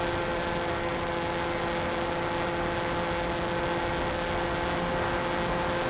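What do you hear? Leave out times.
Electric motor and propeller of an FPV model aircraft running steadily, heard from its onboard camera: a steady whine of several tones over rushing wind noise.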